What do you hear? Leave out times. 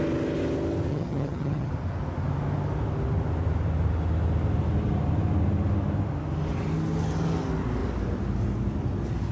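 A parked classic car's engine idles steadily.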